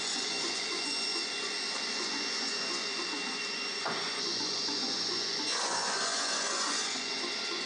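Table saw running with a steady high whine, its blade cutting through a wooden board from about five and a half to six and a half seconds in. A sharp knock about three and a half seconds in.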